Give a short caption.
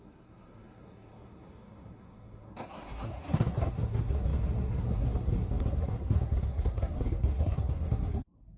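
A low steady hum.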